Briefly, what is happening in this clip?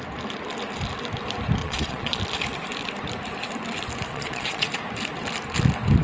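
Crinkling and rustling of a small clear plastic wrapper as a toy is unwrapped by hand, with many small clicks. Now and then a dull bump.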